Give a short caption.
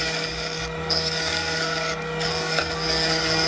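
Wood lathe running with a steady motor hum while a hand-held turning chisel cuts a spinning blank of soft Denim Pine. The rough cutting sound breaks off briefly several times as the tool comes off the wood.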